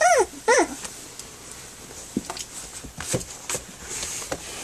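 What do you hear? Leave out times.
Three-week-old Standard Schnauzer puppies whimpering and yelping while they play.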